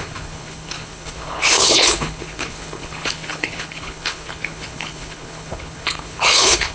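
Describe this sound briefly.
Close-miked eating of cold soy-milk noodle soup: soft wet chewing clicks, with several loud slurps of noodles and broth.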